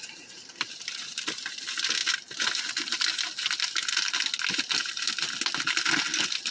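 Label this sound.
toy bag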